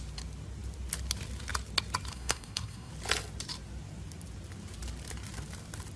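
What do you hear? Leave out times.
Utility-knife blade cutting and shaving a bar of soap: irregular, crisp crackles and scrapes as flakes and chunks break away, quiet overall with a faint low hum underneath.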